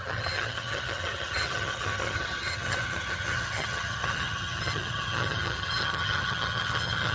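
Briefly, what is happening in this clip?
Radio-controlled scale Caterpillar wheel loader at work: electric drive and hydraulic motors whining, rising and falling in pitch, over a steady low hum, with repeated reversing beeps.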